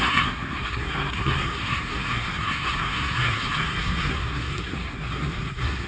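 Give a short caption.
Wind buffeting the microphone and water rushing and splashing along the hull of a J30 sailboat heeled and sailing hard upwind.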